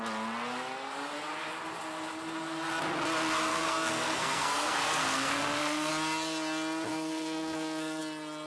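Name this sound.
car burnout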